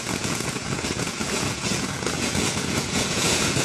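Tailgater ground fountain firework spraying sparks: a steady hiss thick with fine crackling.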